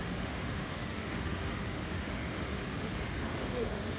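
Sol Duc Falls, a waterfall pouring through a rocky gorge in several channels: a steady, loud rush of falling water.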